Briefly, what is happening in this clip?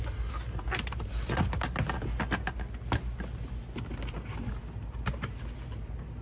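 Irregular light clicks, taps and rustling of a Tesla Model 3's plastic side trim panel being handled, its legs slotted into the carpet and pressed back into place, with a few sharper snaps among them.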